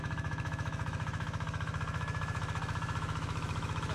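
Hand tractor's single-cylinder Kubota diesel engine running steadily, a fast, even chugging pulse, as the tractor works through a flooded rice paddy close by.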